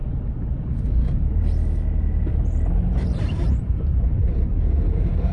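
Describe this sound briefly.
Road traffic heard from a moving vehicle.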